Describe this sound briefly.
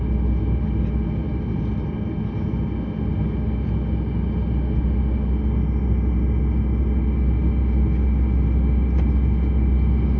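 Boeing 737 MAX 9 cabin noise while taxiing.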